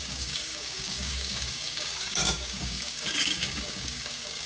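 Shrimp, tomatoes and freshly added potatoes sizzling in a frying pan, with two sharp clacks about a second apart midway through.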